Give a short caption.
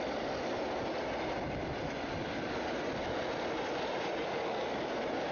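Freight train of covered hopper wagons hauled by a class 441 electric locomotive passing close by.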